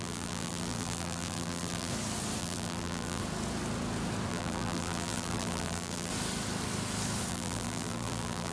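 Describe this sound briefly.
Takoyaki batter sizzling in a hot takoyaki griddle, a steady rain-like hiss with a low steady hum underneath.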